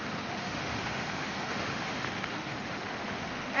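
Steady rushing noise of rain and running water, with no distinct events, until a voice comes in near the end.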